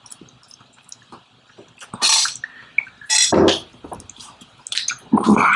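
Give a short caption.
Wordless voice sounds from people feeling a Reaper-pepper hot sauce's burn.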